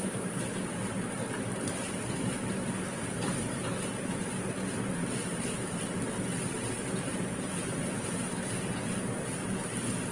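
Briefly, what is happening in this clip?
Rice stir-frying in a wok: a steady sizzle and rush, with a spatula stirring and scraping the rice around the pan and a few faint taps.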